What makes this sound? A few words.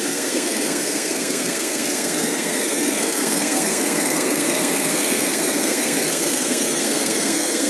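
tractor engine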